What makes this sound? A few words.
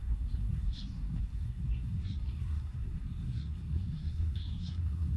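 bird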